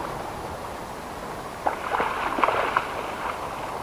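Water splashing as a hooked brown trout thrashes in shallow river water and is scooped into a landing net. There is a short burst of splashes about two seconds in that lasts about a second, over a faint steady background.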